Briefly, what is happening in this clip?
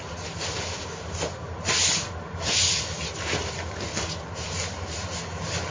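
Paper sheets rustling and being creased as they are folded by hand, in short irregular swishes over a low steady hum.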